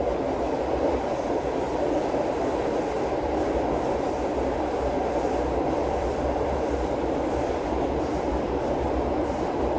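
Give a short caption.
Metrô-DF série 1000 electric multiple-unit train running steadily at speed, heard from inside the passenger car: an even rumble of wheels on rail.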